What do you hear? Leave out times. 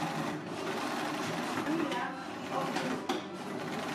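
A leather clicker cutting press runs with a steady machine hum.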